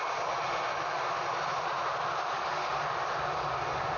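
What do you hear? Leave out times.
Airbus A320 airliner's twin jet engines running at low taxi power as it rolls along the runway.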